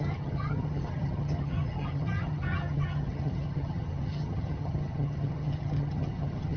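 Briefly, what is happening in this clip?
Steady low rumble of a Mugunghwa-ho passenger train running along the track, heard from inside the carriage.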